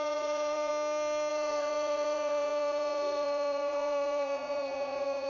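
A radio football commentator's goal cry, 'Gol', held as one long, steady note to call a goal just scored.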